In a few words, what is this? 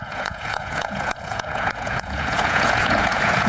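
camera shutter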